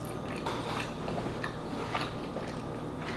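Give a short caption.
Close-up eating sounds: chewing, small crunches and wet squishes as fried chicken skin and meat are torn by hand and dipped in gravy, over a faint steady hum.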